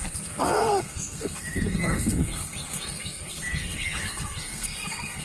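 Puppy giving two short, whining yelps, the louder one about half a second in and another about two seconds in, as a larger dog mouths it in a play fight. Small birds chirp repeatedly through the rest.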